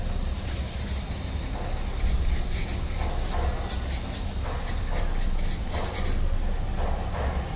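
Marker pen writing words on paper: a run of short, irregular scratching strokes of the felt tip across the sheet.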